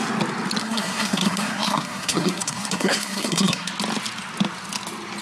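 Irregular clinks, knocks and short creaks from a fallen tire swing's rusty chains and fittings as the swing keeps moving near the ground.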